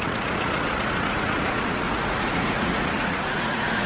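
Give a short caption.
Busy city street traffic: cars and buses passing, with engines rising in pitch as vehicles pull away and a few brief clicks.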